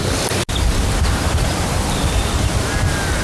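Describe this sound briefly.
Water pouring and small fish splashing as a keepnet of gudgeon is tipped back into a pond, with small birds chirping.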